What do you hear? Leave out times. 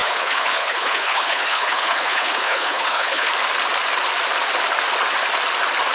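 Small woodland waterfall splashing steadily down a stream: an even, hissy rush of falling water with little low rumble.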